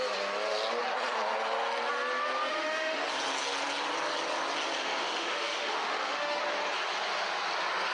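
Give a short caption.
Several race cars' engines running past as the cars pass through a corner, overlapping engine notes climbing in pitch as they accelerate.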